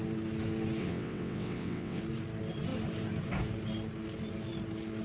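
Steady background hum with a light hiss while a steel ladle spreads batter on a nonstick tawa; the ladle knocks once against the pan about three and a half seconds in.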